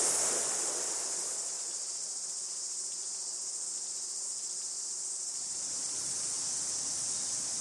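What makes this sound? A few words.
insects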